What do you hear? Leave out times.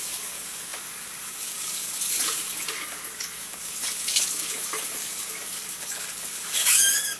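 Bathroom sink tap running, with water splashing at the basin as someone washes.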